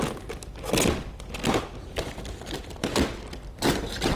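Clear plastic bag crinkling and rustling as it is slit with a knife and pulled back, with a handful of sharp crackles about a second apart.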